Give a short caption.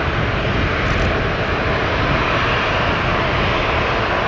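Boeing 787-9 airliner's twin jet engines running steadily at low power as the aircraft taxis, a continuous jet hum and rumble with faint steady tones.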